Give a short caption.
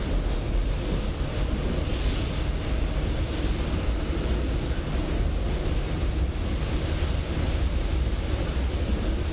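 Running noise of a JR 115 series electric train, heard from inside the motor car MoHa 114: a steady, loud low rumble of wheels and traction motors, with a faint steady motor and gear tone above it, as the train cruises.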